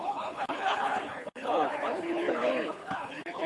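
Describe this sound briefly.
Indistinct conversation: several people's voices chatting.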